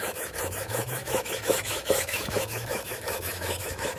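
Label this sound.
knife sharpening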